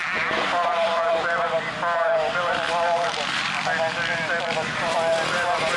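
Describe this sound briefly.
Motocross bikes racing past in waves, their engines rising and falling as each one passes, under a race commentator's voice over the public-address loudspeakers.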